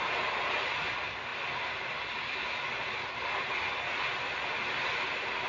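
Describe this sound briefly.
Cutting torch hissing steadily as it cuts steel plate.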